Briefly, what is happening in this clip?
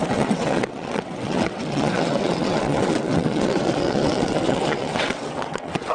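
Skateboard wheels rolling on asphalt with a steady rumble and a few sharp clicks.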